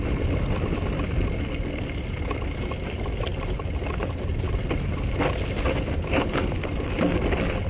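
Mountain bike descending a loose, rocky trail: a steady rush of wind and tyres rolling over gravel, with several sharp knocks and rattles from about five and a half seconds in as the bike strikes rocks.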